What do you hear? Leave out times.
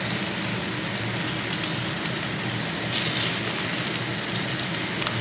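Food sizzling and frying in a frying pan on an induction cooktop, with a spatula stirring and now and then clicking against the pan, over the cooker's steady low hum.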